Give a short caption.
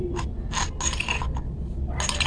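A small steel spoon clinking and scraping against a steel bowl and a ceramic jar while flour is scooped into the bowl: a run of about a dozen short taps and scrapes, some with a light metallic ring.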